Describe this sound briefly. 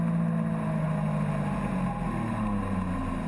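Tow boat's engine running steadily at speed.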